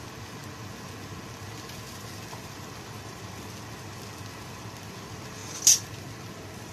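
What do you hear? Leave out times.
Steady hiss of mushroom gravy simmering in a pan on a gas stove as pieces of browned pork are laid in, over a low steady hum. A single sharp clink.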